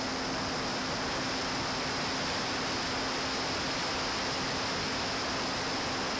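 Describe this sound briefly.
Electric motor and APC 5.5x4E propeller of a Sky Surfer RC glider running steadily, heard from a camera on the plane, with a loud rush of wind over the microphone and a steady high whine.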